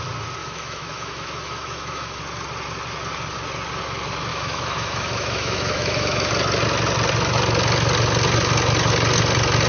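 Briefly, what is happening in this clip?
Range Rover Evoque's Ingenium four-cylinder diesel idling steadily with a timing-chain rattle, which the mechanics put down to a slightly stretched timing chain.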